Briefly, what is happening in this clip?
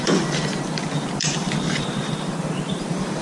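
Hand-tool work inside an open car door: scattered clicks and knocks of tools on metal parts.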